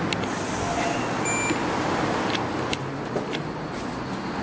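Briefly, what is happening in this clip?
Steady road traffic noise.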